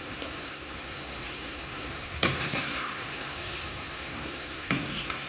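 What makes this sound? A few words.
deep frying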